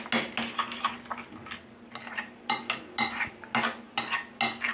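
Metal spoon stirring tamarind chutney in a glass bowl, clinking and tapping against the glass at an uneven pace, with a sparser spell before two seconds in.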